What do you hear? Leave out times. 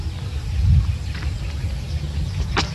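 Low, steady outdoor rumble of wind on the microphone.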